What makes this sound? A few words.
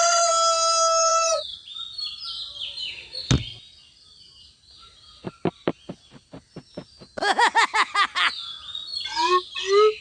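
rooster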